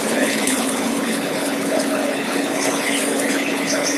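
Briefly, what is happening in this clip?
Background murmur of voices over a steady low hum.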